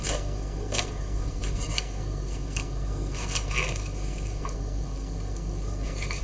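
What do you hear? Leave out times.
Filleting knife cutting and scraping along the bones of a John Dory as the fillet is lifted away, giving scattered short clicks and scrapes as the blade runs over the ribs and spines.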